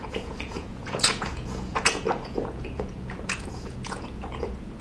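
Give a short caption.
Close-miked eating of spicy soupy noodles with meatballs: wet chewing and squelching.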